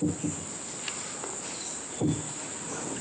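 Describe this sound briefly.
Amazon rainforest insect chorus: a steady, high-pitched drone. It is broken by a handful of short, sharp knocks or snaps.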